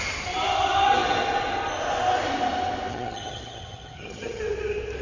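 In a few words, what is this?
badminton racket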